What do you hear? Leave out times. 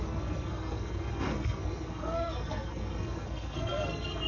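Heavy rain falling steadily on the road.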